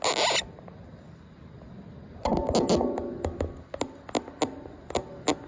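Handling noise from a handheld smartphone: a brief rustle, then an irregular run of sharp clicks and taps, some with a short ringing after them.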